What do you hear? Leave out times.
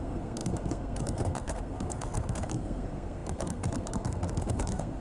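Computer keyboard typing: runs of quick key clicks broken by a few short pauses.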